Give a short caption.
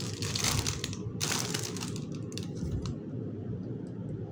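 Crinkling and rustling from potted plants and their wrapping being handled close to the microphone, in two spells.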